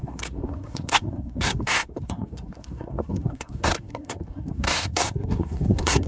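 Woven plastic sack rustling and crinkling as it is handled and fitted by hand, with irregular sharp crackles and a longer rasp about four and a half seconds in, over a steady low rumble.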